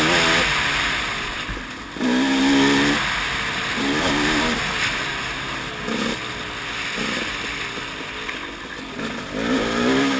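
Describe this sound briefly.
Dirt bike engine revving up and down over and over as it is ridden over a rough trail.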